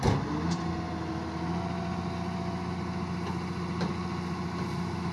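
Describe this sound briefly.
Tipper dump truck's diesel engine running under load as the bed is raised and a load of dust slides off onto the heap.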